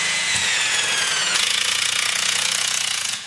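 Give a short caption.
Air impact wrench hammering steadily as it turns a truck tire demounter, working the tire bead off the rim.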